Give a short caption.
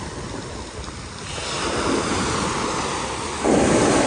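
Rough sea surf washing onto a fine pebble beach.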